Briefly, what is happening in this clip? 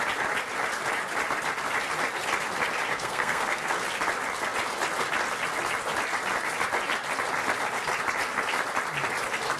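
A large audience applauding steadily and at length, with dense, even clapping throughout.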